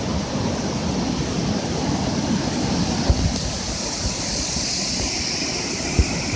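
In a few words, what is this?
waterfall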